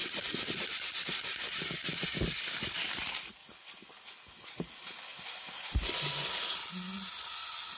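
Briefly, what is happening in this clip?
Battery-powered Thomas & Friends toy engines running against each other on plastic track, their small geared motors whirring steadily with scattered clicks and rattles from wheels and couplings.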